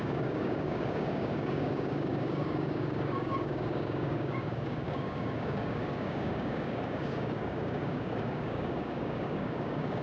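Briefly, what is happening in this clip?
Steady engine and road noise from riding a motorbike through city traffic.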